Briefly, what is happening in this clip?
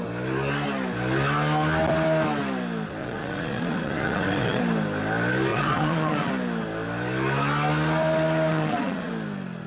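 Motorcycle engine revved over and over.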